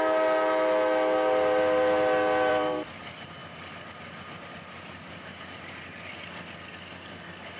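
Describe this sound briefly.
Norfolk Southern freight locomotive's multi-chime air horn sounding a long blast, a short one and another long one, over the steady running noise of a double-stack container train passing. After the last blast the cars keep clattering by on the rails.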